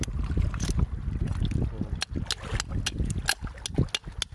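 Iron rod scraping and knocking against a rock crusted with oyster shells in shallow water, giving many irregular sharp clicks and scrapes over a low, steady rumble.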